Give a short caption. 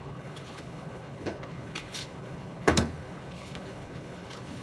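Raw pork cartilage pieces being set into a frying pan, with scattered knocks and clicks of meat, pan and utensils.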